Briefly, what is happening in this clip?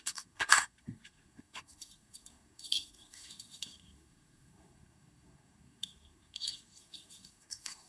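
Plastic keycaps on a mechanical keyboard being handled: irregular sharp clicks and clatters, some in quick little clusters.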